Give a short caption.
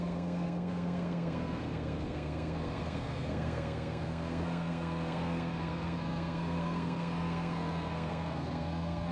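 ATV (quad bike) engine running steadily while riding along a dirt trail, its pitch shifting slightly now and then as the throttle changes.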